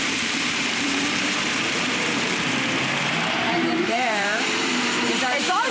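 Dash high-horsepower countertop blenders running on the soup program, a loud steady motor whir as they blend broth and vegetables. A steady whine joins in about four and a half seconds in.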